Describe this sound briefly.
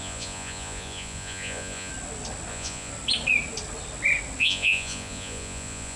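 Red-whiskered bulbul singing short phrases of a few quick chirpy notes.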